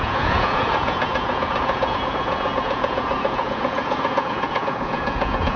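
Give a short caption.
Bulldozer working, its engine running steadily under the clatter and squeal of its steel tracks.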